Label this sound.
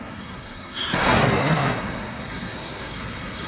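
firecracker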